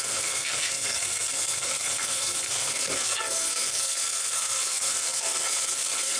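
Chopped garlic and green chili sizzling in hot oil in a non-stick pot over a turned-down gas flame, stirred with a spatula, with a couple of short scrapes about one second and about three and a half seconds in.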